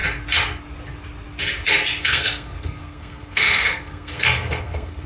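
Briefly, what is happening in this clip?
Snack shelf being assembled by hand: about a dozen short rasping and clattering sounds at irregular intervals as the parts are handled and fastened.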